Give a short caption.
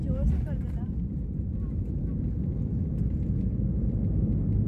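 Airliner cabin noise during landing: a steady engine and airflow rumble heard from inside the cabin.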